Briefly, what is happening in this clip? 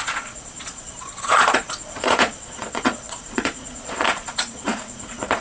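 Crisp fried cornick (fried corn kernels) crunched between the teeth while being chewed.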